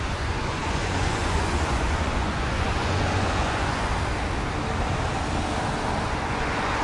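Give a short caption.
Road traffic noise, cars passing with a steady engine hum.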